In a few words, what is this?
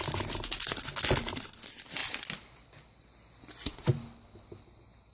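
booster pack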